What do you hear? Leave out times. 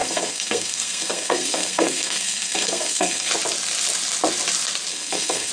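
Sliced onions and ground ginger sizzling in hot oil in a non-stick kadai, stirred with a wooden spatula that scrapes and taps against the pan.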